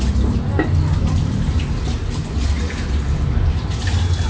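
Running water, starting suddenly and stopping near the end, over a steady low rumble.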